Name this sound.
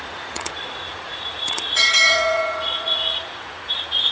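metal clang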